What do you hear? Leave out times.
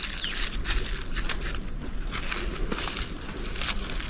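Blue plastic bag crinkling and rustling as hands press and wrap it around the soil ball of a mango air layer.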